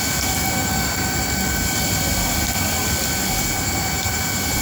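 Wood fire burning under a pot on a firewood stove: a steady rushing rumble with a few small crackles, and one sharp click right at the end.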